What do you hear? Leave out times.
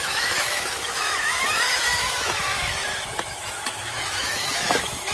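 Electric drive motor and gearbox of a radio-controlled dump truck whining as it drives over dirt.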